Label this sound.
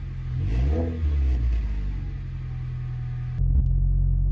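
car exhaust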